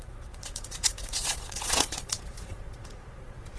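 Baseball cards being handled: a cluster of quick crinkling and rustling noises between about a half and two seconds in.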